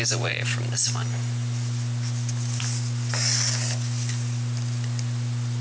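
Soft rasp of embroidery floss being drawn through fabric stretched in a hoop, with a sharp click about a second in. A brief murmur of voice opens the stretch, and a steady low hum runs underneath.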